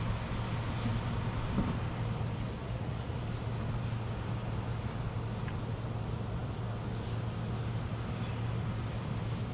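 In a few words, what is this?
mechanical hum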